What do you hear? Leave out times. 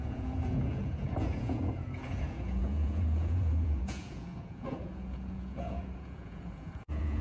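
CNG-powered Peterbilt 320 garbage truck running as it drives down the street, with a few sudden knocks and rattles from the truck's body.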